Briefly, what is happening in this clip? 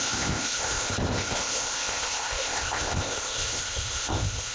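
Kitchen tap running and splashing into a plastic bowl in a stainless-steel sink as a dishwasher filter is rinsed, with a few knocks from the parts.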